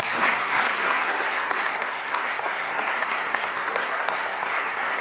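An audience applauding: dense, steady clapping that breaks out all at once as a speech ends.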